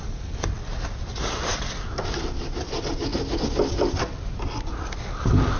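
A paper towel rubbing and wiping over the airplane's surface, scuffing irregularly with small clicks, as excess glue is cleaned off around the landing gear. A short, louder thump comes about five and a half seconds in.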